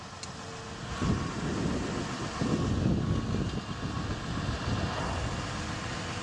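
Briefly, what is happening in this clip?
Utility bucket truck running outdoors, its engine and boom hydraulics working, with a thin steady whine in places and a few sharp knocks or clicks.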